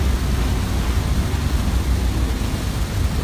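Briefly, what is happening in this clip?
Steady rumble of engine and tyres on a wet highway, heard from inside a moving passenger van in rain.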